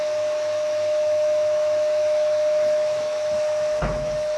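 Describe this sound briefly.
Steady motor whine with one held tone over a rushing hiss, like a small electric blower running.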